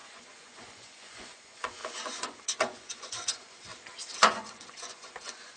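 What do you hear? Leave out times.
Irregular small clicks and scrapes of a screw being worked into an expansion-card bracket on a steel computer case.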